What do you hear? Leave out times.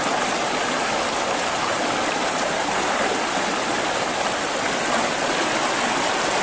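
A river flowing.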